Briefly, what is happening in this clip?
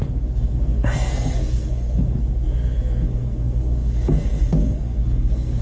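Knife cutting through a burbot's skin around the head, with light clicks and three short hissing scrapes, over the steady low rumble of a chest-mounted camera being moved against the body.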